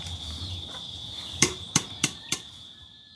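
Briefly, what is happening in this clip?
Outdoor yard sounds.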